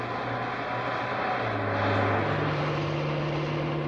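Car engine and road noise from a dramatized night drive, over a low droning tone that steps up in pitch twice partway through.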